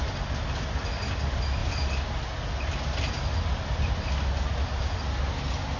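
Steady low rumble of engine and tyres heard from inside a bus cabin as it drives through a road tunnel.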